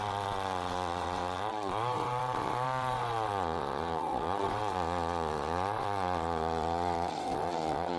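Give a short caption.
Two-stroke chainsaw running under load as its bar rips lengthwise through a jackfruit log. The engine pitch keeps wavering up and down as the chain bites and frees in the cut.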